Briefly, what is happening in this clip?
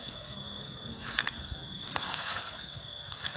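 A steady, high insect chirring drones on throughout, with irregular crackling clicks scattered over it from movement through the dry twigs and litter of a muddy riverbank.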